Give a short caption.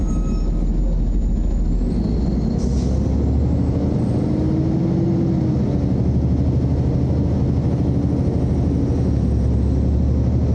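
Car driving slowly: steady low engine and road rumble.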